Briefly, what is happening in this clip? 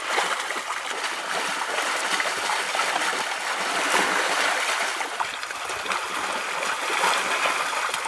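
Wet mud and muddy water sloshing and splashing as young African elephant calves roll and kick in a shallow wallow. It makes a continuous uneven splashing noise with scattered sharper splats.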